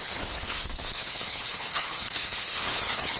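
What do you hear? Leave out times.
Peeled hard-boiled eggs frying in hot oil in a stainless steel pan: a steady sizzle with a few knocks of a metal utensil turning them.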